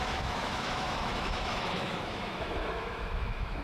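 Electric passenger train rolling past, a steady rush of wheels on rails that fades in the second half as the last cars go by. Wind buffets the microphone throughout.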